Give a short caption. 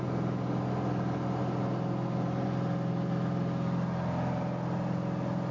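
Piston engine and propeller of a single-engine light aircraft droning steadily in flight, heard from inside the cabin.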